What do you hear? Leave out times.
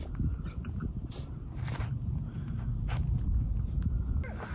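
Footsteps scuffing and crunching in loose dry sand, over a low, uneven rumble of wind on the microphone.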